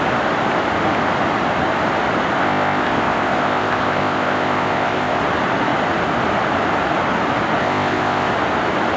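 Fast Himalayan mountain river rushing over boulders through rapids: a steady, dense rush of white water that fades in at the very start.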